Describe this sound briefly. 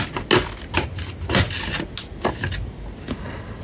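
Small scissors faintly snipping paper in short, scattered cuts while fussy-cutting around a printed image.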